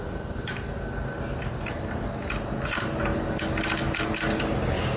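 Scattered small metallic clicks and ticks, with a quick cluster of them past the middle, as a lock washer and axle nut are fitted by hand onto an electric bike's front wheel axle, over a steady low background hum.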